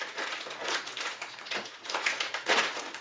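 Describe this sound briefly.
Shiny foil-like plastic cookie bag crinkling and rustling in irregular crackly bursts as it is handled and pulled out of its cardboard box.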